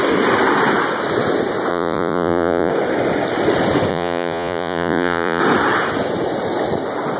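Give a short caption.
Small waves washing through shallow water over sand.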